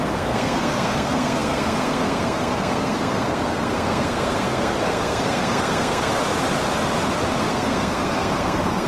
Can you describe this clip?
Soundscapes > Nature
1 min recording of the waves of the pacific ocean.
Ambience, Ambient, Water, Waves